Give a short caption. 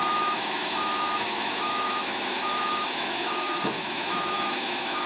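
Garbage truck's backup alarm beeping steadily at an even rate, over a constant rushing noise from the truck.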